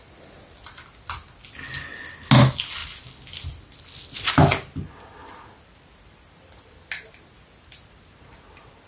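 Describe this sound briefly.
Irregular small clicks and taps of a smartphone's plastic and metal parts being handled and pressed into place during reassembly.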